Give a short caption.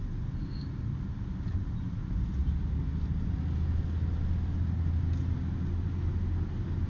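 Car driving slowly on a town street: a steady low rumble of engine and tyres.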